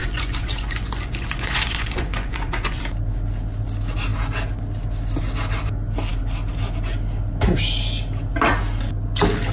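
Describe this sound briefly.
Kitchen water sounds: konnyaku and its packing liquid pouring from the cut bag into a metal strainer in a stainless-steel sink, with a few knocks.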